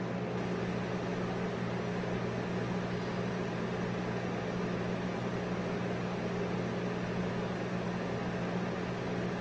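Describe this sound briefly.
Steady machine hum: a low drone with an even hiss over it, unchanging throughout.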